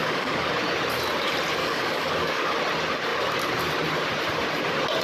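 Steady background hiss, with one short knock about four and a half seconds in as the plastic blender jar is set down on the floor.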